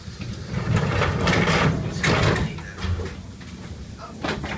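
Sliding passenger doors of an Island Line Class 483 train (ex-London Underground 1938 stock) closing: a rumbling slide with a couple of knocks about two seconds in, and another knock near the end.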